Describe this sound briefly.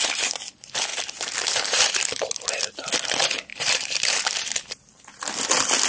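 Paper and plastic wrapping of a KFC twister wrap crinkled and torn open by hand, close to the microphone. A loud crackling comes in long runs with short pauses.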